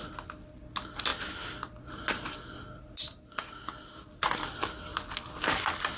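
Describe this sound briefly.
Handling and opening a small cardboard retail box holding a folding knife: quiet, irregular crinkling and rustling with light clicks and a few sharper taps.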